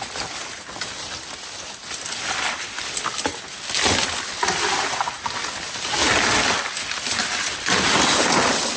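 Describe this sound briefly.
Foliage rustling and swishing as large dong leaves are handled and picked.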